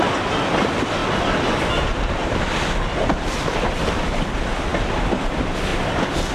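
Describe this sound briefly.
Boat engines running steadily over a rush of churning water, with wind buffeting the microphone.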